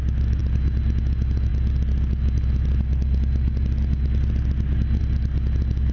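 Engine and propeller of an APM 20 Lionceau light aircraft, a Rotax 912 flat-four, running at a steady cruise setting, heard from inside the cockpit as a loud, even drone.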